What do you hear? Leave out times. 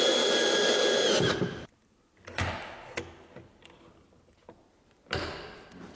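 Cordless drill running in two short bursts, the first rising slightly in pitch, while working pocket-hole screws into timber stair treads. A few sharp knocks of wood and tools follow.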